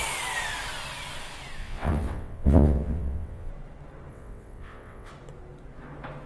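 Electric hand drill spinning down after boring a pilot hole for a hinge screw, its whine falling away over the first two seconds. Then two knocks, about two seconds in, and a few light clicks later as the metal hinge and wooden door are handled.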